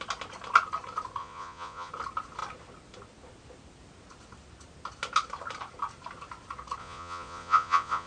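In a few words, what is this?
stirring rod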